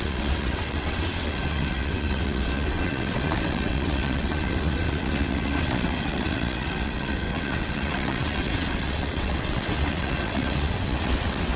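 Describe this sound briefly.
Freight train of tank cars and covered hoppers rolling past close by: a steady rumble of steel wheels on rail, with occasional clacks as the wheels cross rail joints.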